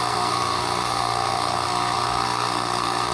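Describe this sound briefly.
Turmix Nespresso capsule machine's pump running continuously as descaling solution is pushed through the machine while its button is held down; a steady, even buzzing hum.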